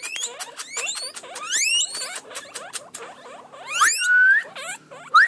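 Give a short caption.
Guinea pigs wheeking: repeated short squeals that sweep sharply upward, some ending in a held whistle, coming in clusters.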